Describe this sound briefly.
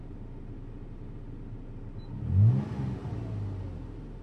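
Toyota 4Runner's 4.0 L V6 through a newly installed Borla S-Type stainless cat-back exhaust, cold-started: the starter cranks briefly.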